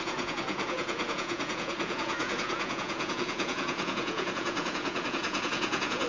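Vintage steam fire engine working its steam pump, a fast, even chuffing beat, pumping water from the canal.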